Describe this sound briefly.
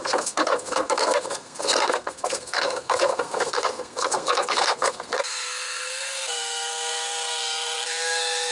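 Workshop sounds from several tasks in turn: knocks and clatter of wooden boards and metal being handled and hammered.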